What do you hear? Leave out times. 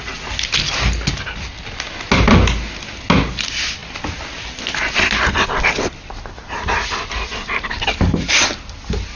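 German Shepherd panting while it play-wrestles with a cat on a wooden floor.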